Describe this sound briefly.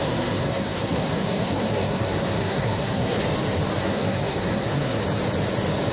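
Metre-gauge passenger coaches rolling slowly past.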